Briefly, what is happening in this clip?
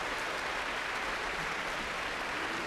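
Concert-hall audience applauding.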